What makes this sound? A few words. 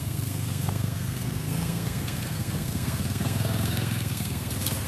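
rumble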